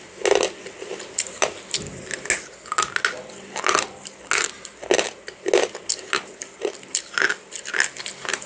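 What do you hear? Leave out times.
Close-up crunching and chewing of slate pencil pieces.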